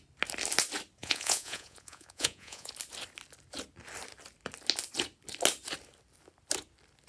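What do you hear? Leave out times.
Hands squeezing and pressing glossy slime.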